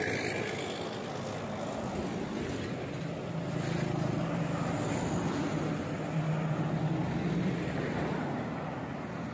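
Road traffic passing: a steady rush of vehicles, with one engine swelling louder as it passes close between about three and a half and seven and a half seconds in.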